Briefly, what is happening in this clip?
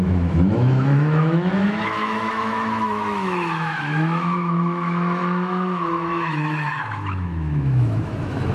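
Mazda MX-5 roadster's four-cylinder engine revving and pulling away, its pitch rising and falling in long sweeps.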